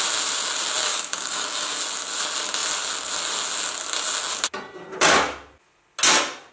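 Electric arc welding on steel, the arc crackling steadily for about five seconds, then three short sharp sounds about a second apart that each fade quickly.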